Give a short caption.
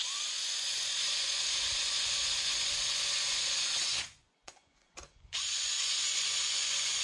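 Cordless drill boring holes through a plastic kayak guardian plate, using a metal bracket as the template.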